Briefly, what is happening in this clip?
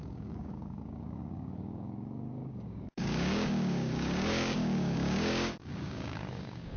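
Harley-Davidson V-twin motorcycle engine running steadily at low speed, a low rumble.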